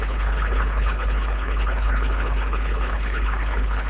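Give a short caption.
Steady background hiss with a constant low hum underneath and no distinct sounds from the animals.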